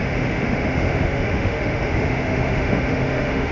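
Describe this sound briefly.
Car driving, heard from inside the cabin: a steady engine hum with road noise.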